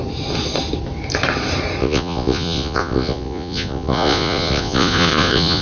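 Close-up eating of soft frosted sponge cake from a fork: faint chewing and mouth smacks with scattered small clicks, the sharpest a little after four and a half seconds in.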